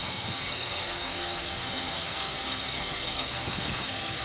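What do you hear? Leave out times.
Belt grinder grinding the bevel into a curved steel karambit blade held in a clamp jig.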